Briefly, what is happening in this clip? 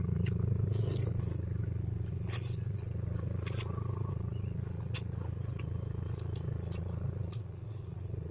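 Close-miked chewing and wet mouth clicks of someone eating a mouthful of spicy green-bean salad with rice noodles and crispy pork.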